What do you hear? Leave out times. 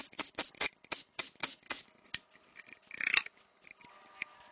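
Tool and metal noises as the timing cover bolts of a Cadillac Northstar V8 are taken out and the cover is pulled off.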